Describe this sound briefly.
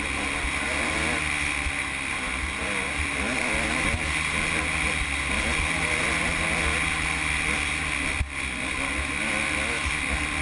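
Off-road motorcycle engine running hard on the throttle, heard from on board, its pitch rising and falling as the rider works the throttle, with a few brief dips.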